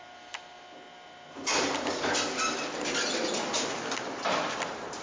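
Elevator doors of a 1982 Westinghouse hydraulic elevator sliding, starting suddenly about one and a half seconds in, with a sharp knock near four and a half seconds in.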